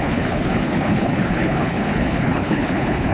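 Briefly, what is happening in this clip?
Heavy ocean surf.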